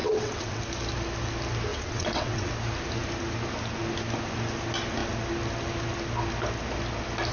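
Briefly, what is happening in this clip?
Minced garlic and chopped red onions sizzling steadily in hot oil in a non-stick wok, with faint scattered crackles.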